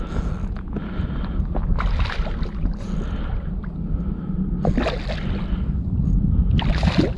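Wind buffeting the microphone over lapping water, with a few short splashes about two, five and seven seconds in as a hooked striped bass thrashes at the surface. The last splash is the loudest.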